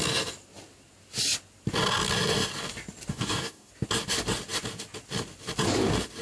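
Sharpie permanent marker scraping across paper in short, irregular strokes as small circles are drawn.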